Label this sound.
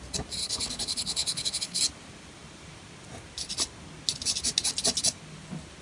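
pencil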